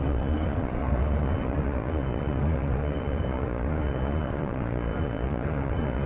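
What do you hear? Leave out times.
Metro de Madrid Serie 7000 train running between stations, heard from inside the car: a steady low rumble of wheels on rail and traction.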